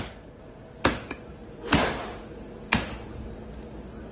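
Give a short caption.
Meat cleaver chopping through a sheep's head and skull on a wooden butcher's block.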